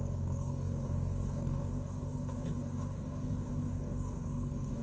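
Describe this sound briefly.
JCB backhoe loader's diesel engine running steadily while the backhoe arm is worked.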